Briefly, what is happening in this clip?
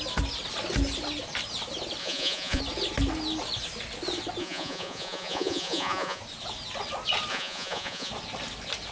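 A bamboo pole jabbed repeatedly into the soil to dig a planting hole.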